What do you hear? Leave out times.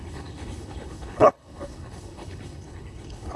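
A young dog barking at a crab it has found.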